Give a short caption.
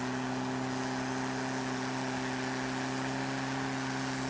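Toyota Land Cruiser LJ70's 2.4-litre four-cylinder turbodiesel (2L-T) driven hard off-road at full power, held at high revs under load. The engine note falls and rises several times as the revs change.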